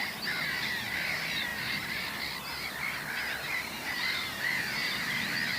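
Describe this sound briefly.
A black-headed gull colony calling: a continuous chatter of many harsh, overlapping calls.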